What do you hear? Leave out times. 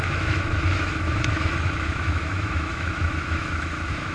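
Off-road vehicle engine running under way on a dirt trail, its pitch rising and falling with the throttle, over heavy wind rumble on the microphone.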